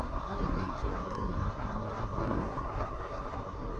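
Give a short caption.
Heavy wind rumble on the microphone while riding a Coswheel T20 e-bike at speed, with the faint whine of its electric motor rising slowly in pitch as the bike accelerates in its top assist mode.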